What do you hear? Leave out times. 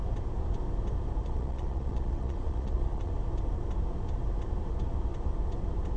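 Car engine and road rumble heard from inside the cabin, low and steady, as the car idles and creeps forward in slow traffic.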